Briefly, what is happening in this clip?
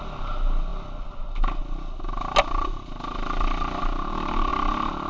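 Dirt bike engine running under load on a trail, the revs rising and falling as it is throttled on and off, with a few sharp clacks from the bike over rough ground.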